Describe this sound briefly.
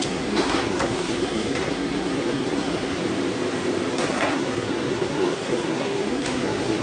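A cleaver chopping a giant freshwater prawn on a wooden block: about seven sharp, irregularly spaced chops over a steady kitchen hum.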